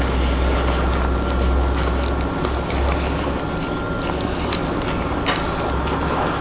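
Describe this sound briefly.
A person biting into and chewing a large hamburger: scattered crunching clicks.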